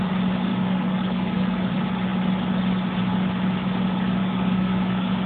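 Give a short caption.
Steady low hum with an even hiss behind it, unchanging throughout, with no distinct events.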